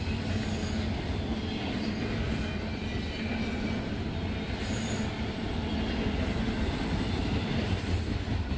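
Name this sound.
freight train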